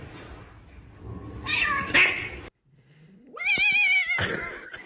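A calico cat's yowl that rises in pitch and then wavers, about three seconds in, ending in a harsh hiss. About two seconds in there is a shorter, harsh cat cry.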